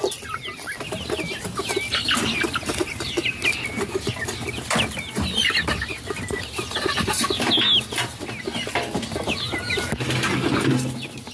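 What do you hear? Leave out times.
A flock of young hens (pullets) clucking continuously, with many short calls overlapping and a few louder calls standing out.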